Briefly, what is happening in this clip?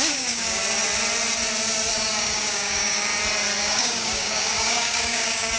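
Quadcopter's electric motors and propellers spinning up suddenly for takeoff, a loud whine with a steady pitch.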